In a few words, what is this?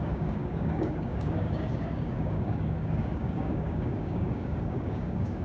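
escalator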